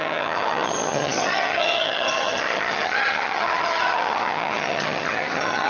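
Dodgeball play in a large hall: players and spectators shouting, with a few thuds of rubber dodgeballs striking the floor or players, echoing.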